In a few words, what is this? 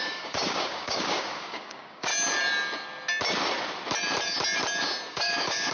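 pistol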